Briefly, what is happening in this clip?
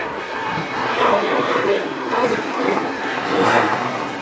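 Airbus A380's Rolls-Royce Trent 900 turbofans at taxi power as the jet rolls toward the listener.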